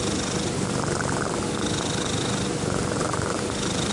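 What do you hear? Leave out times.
Calico cat purring steadily as its head is stroked.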